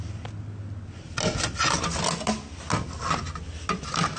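Handling noise: an irregular run of about a dozen short, scratchy rubs and scrapes, starting about one and a half seconds in. A faint low hum is heard before them.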